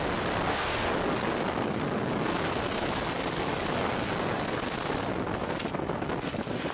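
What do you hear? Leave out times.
Freefall wind rushing over a body-mounted camera's microphone: a loud, steady roar.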